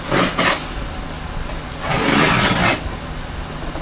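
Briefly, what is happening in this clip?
A folding knife blade slicing the packing tape on a cardboard shipping box.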